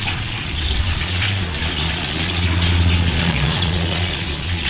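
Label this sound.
water tap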